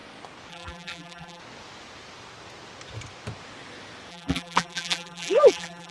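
Rustling and a few sharp clicks and knocks of gear being handled, busiest in the second half, with one short rising-and-falling tone about five and a half seconds in.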